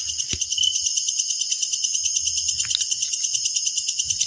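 Night insects, crickets, chirping in a fast, steady, high-pitched pulsing trill, with a short click about half a second in.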